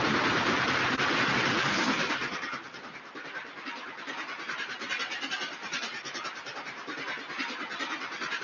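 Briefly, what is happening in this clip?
Steam train on a film soundtrack.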